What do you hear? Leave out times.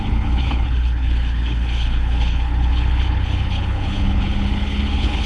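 BMW motorcycle riding with engine rumble and heavy wind rush.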